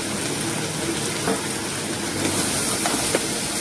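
Diced potatoes and onions sizzling steadily in hot oil in an aluminium pressure cooker, with a few faint taps.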